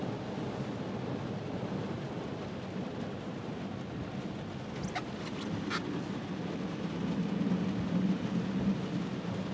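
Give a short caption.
Water spray and rotating brushes of a PDQ Tandem Surfline automatic car wash washing over the car, heard from inside the cabin like heavy rain on the body.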